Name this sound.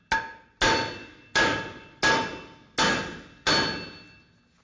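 brake rotor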